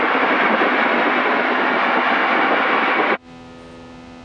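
Steady rush of light-aircraft engine and wind noise picked up over the cockpit intercom. About three and a half seconds in it cuts off abruptly, leaving only a faint steady electrical buzz.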